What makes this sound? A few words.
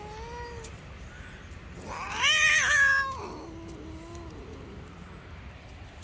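cat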